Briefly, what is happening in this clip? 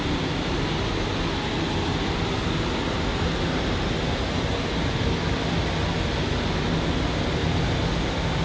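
Steady indoor room tone: an even hiss and low hum, such as a shop's air conditioning, with no distinct events.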